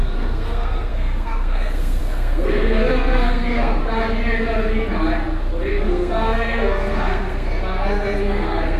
桃園客運總站, Taoyuan City - In the passenger station hall
In the passenger station hall, At the passenger terminal
Binaural recordings, Sony PCM D100+ Soundman OKM II